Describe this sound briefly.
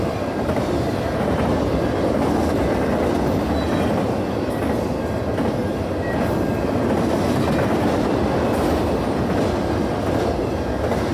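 Intermodal freight train rolling past close by: a steady rumble of double-stack container cars and trailer-carrying flatcars, with wheels clacking over the rail joints.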